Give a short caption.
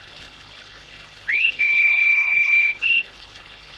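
A single whistle.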